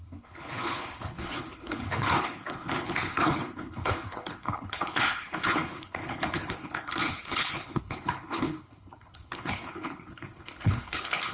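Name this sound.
plastic packaging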